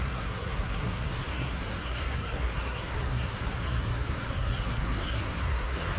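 Outdoor ambience: a steady low rumble of wind on the microphone, with short high bird chirps repeating every half second or so through the middle of the stretch.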